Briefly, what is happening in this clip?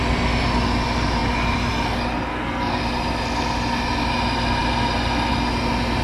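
Lennox condensing gas furnace running.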